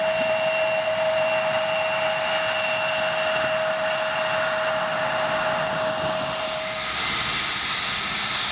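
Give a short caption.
Jet engines of a Bombardier CRJ-700 running as it taxis, a steady whine with high tones.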